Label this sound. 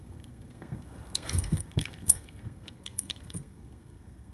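dog collar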